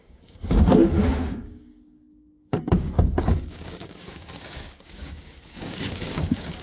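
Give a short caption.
Rubbish being rummaged through inside a large metal commercial bin: plastic items and bin bags rustling, scraping and clattering.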